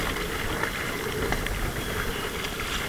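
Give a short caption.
Kayak paddle strokes through choppy sea water.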